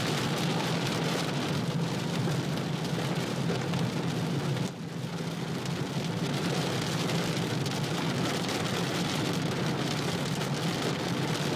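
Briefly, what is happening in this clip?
Hail and heavy rain drumming steadily on a car's roof and windscreen, heard from inside the cabin while driving.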